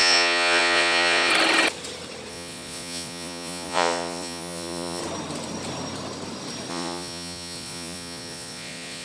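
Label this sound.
power tool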